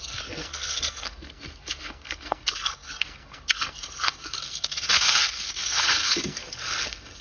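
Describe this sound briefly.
Biting and chewing fluffy freezer frost close to the microphone.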